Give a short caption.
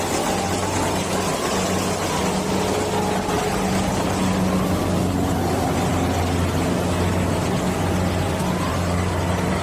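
Kubota DC-70 rice combine harvester's diesel engine running steadily at working speed while it cuts lodged rice.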